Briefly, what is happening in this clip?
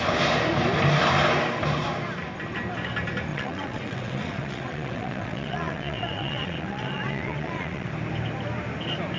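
Toyota FJ Cruiser engine running at low speed as the SUV crawls up and over steel ramps.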